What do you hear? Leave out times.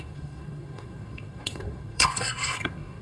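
Close-miked eating of pancit canton egg noodles: chewing, with a fork and spoon clicking and scraping on a ceramic plate as scattered sharp clinks.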